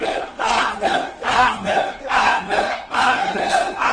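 A man's voice shouting "Amen" over and over in fervent prayer, a loud rhythmic chant of about two calls a second.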